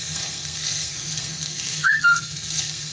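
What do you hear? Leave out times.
Cooked rice frying in oil in a pan, sizzling steadily as it is stirred with a wooden spatula, over a steady low hum.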